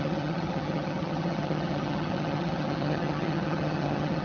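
Fire truck's engine running steadily, an even low drone with no change in pitch.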